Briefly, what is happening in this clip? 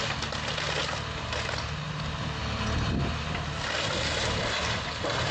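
A wood-framed house splintering and cracking as a hydraulic excavator's grapple bucket tears it apart, over the steady running of the excavator's diesel engine.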